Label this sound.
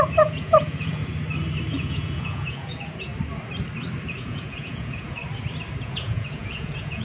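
rooster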